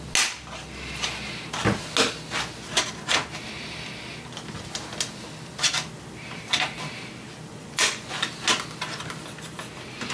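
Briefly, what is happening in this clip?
Plastic screen bezel of a Dell Latitude 3540 being prised off by hand, its retaining clips snapping loose one after another. Sharp clicks at irregular intervals.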